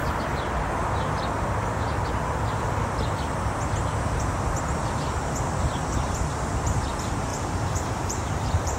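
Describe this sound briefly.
Outdoor park ambience: a steady background hum with short high chirps from insects and birds repeating throughout.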